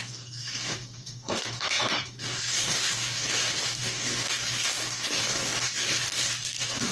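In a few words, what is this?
bubble wrap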